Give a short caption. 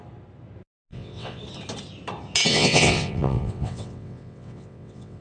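A socket driver clicking in short quick clicks as it turns the screws on a small generator's alternator end cover.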